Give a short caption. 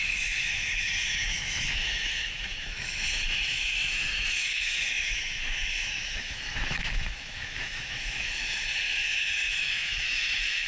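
Skis hissing and scraping over packed snow during a downhill run, swelling and fading with each turn, with wind rumbling on the camera microphone.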